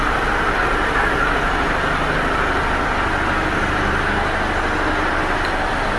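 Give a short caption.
Steady low rumble and hiss of a large diesel truck engine idling, unchanging throughout.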